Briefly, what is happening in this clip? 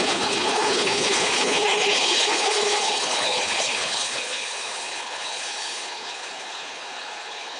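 Freight cars of a double-stack intermodal train rolling past close by: steel wheels on the rails, with a few steady ringing tones over the noise.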